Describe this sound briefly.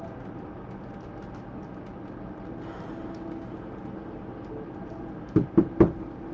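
Cards and boxes being handled on a tabletop.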